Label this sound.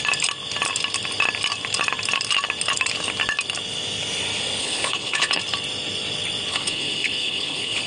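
ice in glass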